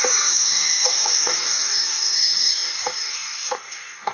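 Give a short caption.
A power saw runs at full speed cutting wooden formwork boards.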